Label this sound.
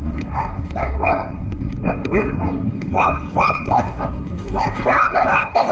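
dog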